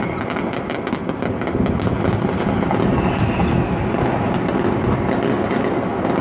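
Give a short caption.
Fireworks display heard from a distance: a dense, unbroken run of bangs and crackles.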